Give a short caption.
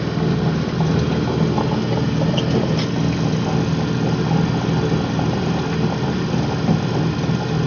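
Clausing Startrite V900H vertical bandsaw running with a steady mechanical hum from its 3 hp drive and blade wheels, while its variable blade speed is being adjusted.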